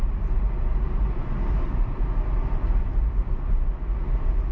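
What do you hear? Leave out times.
Car driving on city streets: a steady low rumble of road and engine noise, with a few faint brief clicks.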